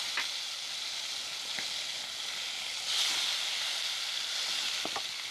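Marinated chicken leg pieces frying in hot oil in a pan, a steady sizzle that flares up about three seconds in as another piece goes in, with a few light clicks.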